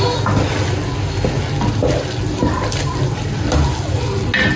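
Wooden spoon stirring minced beef sauce in a pot, with scattered scrapes and knocks against the pot and one louder knock near the end, over a low steady hum.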